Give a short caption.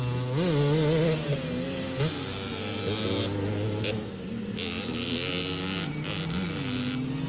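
Kawasaki KMX 125 two-stroke single-cylinder dirt bike engine revving up and down repeatedly as it is ridden, its exhaust silencer packed with fiberglass roving mat.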